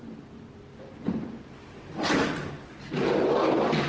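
Pistols being picked up and handled on a table: a short knock about a second in, a louder clatter near the middle, and a longer scraping rattle near the end.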